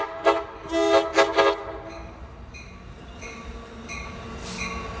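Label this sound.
train horn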